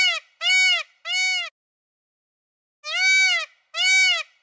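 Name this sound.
tiger, flamingo, peacock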